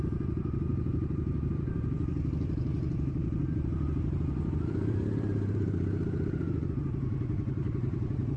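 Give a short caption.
Honda Shadow 750 ACE's V-twin idling steadily while the bike stands at a stop.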